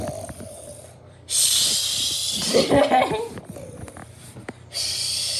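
A person imitating snoring with the mouth: a long breathy snore with a rough snort in the middle, then a shorter breathy hiss near the end.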